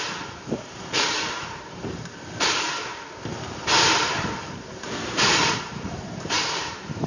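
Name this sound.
steam locomotive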